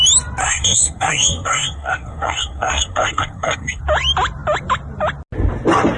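Guinea pig wheeking: a quick series of short whistled squeals, about three a second, each sweeping up and then down in pitch. Near the end they stop and a burst of scuffling noise follows.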